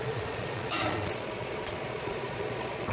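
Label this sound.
hammer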